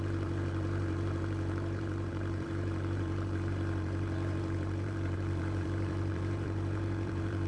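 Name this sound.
car engine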